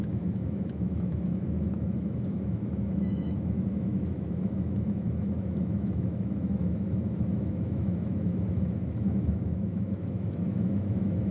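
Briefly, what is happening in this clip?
Steady low rumble of a road vehicle moving slowly in city traffic, heard from on board.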